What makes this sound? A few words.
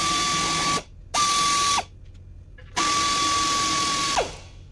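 air ratchet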